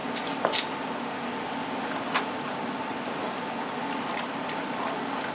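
Wooden spoon stirring macaroni and milk in an aluminum pot, with a few sharp knocks of the spoon against the pot (two close together just under half a second in, one about two seconds in), over a steady hiss.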